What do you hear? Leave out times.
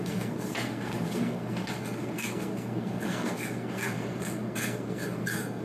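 A baby chewing a crunchy snack.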